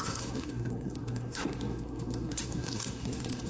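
Toast spread with a layer of melted crayon wax being bitten and chewed: irregular crisp cracks and crunches, with a few louder ones in the second half.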